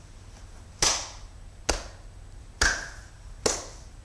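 Four slow hand claps, a little under a second apart.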